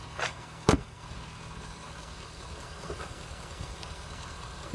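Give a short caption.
Ford F-250 Super Duty pickup engine idling steadily.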